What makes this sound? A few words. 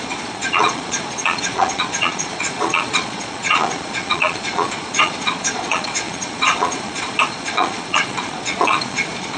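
clockwork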